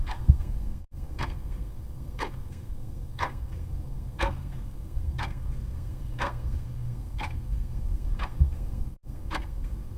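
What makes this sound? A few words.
clock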